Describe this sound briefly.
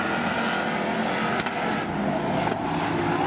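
Engines of several demolition race pickup trucks running at speed around an oval track, a loud, steady mix of engine noise.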